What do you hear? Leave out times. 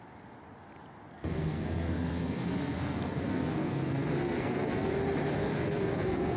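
City road traffic at a busy intersection: cars driving past, engines rising and falling in pitch as they pull away and pass.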